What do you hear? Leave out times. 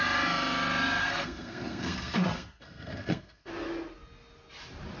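Makita 18V cordless drill running a hole saw through the side panel of a kitchen base unit.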